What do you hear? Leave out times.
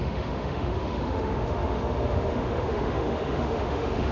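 Diesel-hauled commuter train pulling into the station and running close past.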